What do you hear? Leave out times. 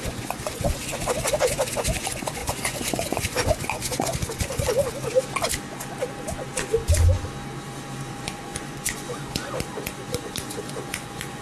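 Close-miked ASMR mouth clicks and hand sounds into studio microphones, made to imitate nature sounds: a dense run of quick sharp clicks and small wavering noises.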